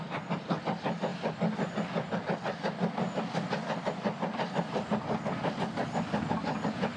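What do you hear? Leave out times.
Great Eastern Railway Class Y14 0-6-0 steam locomotive passing with a train of short four- and six-wheeled wooden carriages: first the engine working steam.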